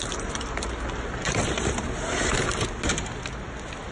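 An SUV's rear liftgate is shut, with a couple of sharp thumps, followed by footsteps on asphalt over a low steady outdoor rumble.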